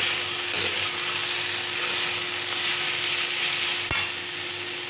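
Sliced potatoes and pointed gourd sizzling in mustard oil in a steel kadai while being stirred with a spoon, with a steady frying hiss. A single sharp knock about four seconds in, after which the sizzle is slightly quieter.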